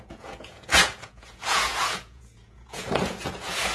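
Cardboard packaging being handled and opened: a sharp knock about a second in, then two stretches of cardboard and paper sliding and rustling.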